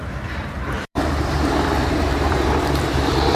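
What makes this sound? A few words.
cargo ship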